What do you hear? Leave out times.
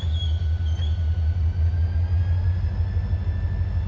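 Two Norfolk Southern diesel locomotives approaching at low speed, their engines giving a steady, heavy rumble.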